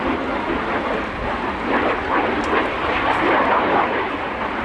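Aircraft engine noise: a steady, unpitched rush that swells slightly now and then.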